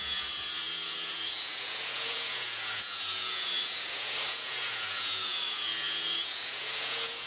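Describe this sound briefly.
Angle grinder grinding metal.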